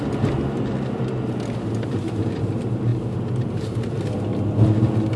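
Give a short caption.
Car engine heard from inside the cabin while driven hard through a cone course.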